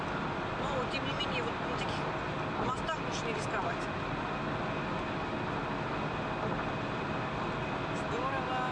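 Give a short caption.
Steady road and engine noise heard inside a car's cabin cruising on a highway at about 70 mph, with a constant hum under it.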